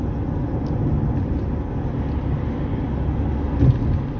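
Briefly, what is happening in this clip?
A car driving on the road: a steady low rumble of engine and tyre noise.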